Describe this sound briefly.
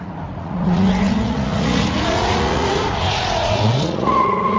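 Car engines revving and accelerating hard one after another, the pitch climbing and falling with each rev, as cars do burnouts while leaving.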